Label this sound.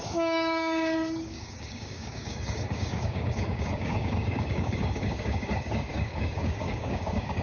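train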